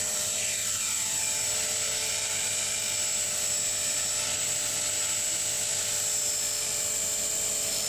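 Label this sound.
RC helicopter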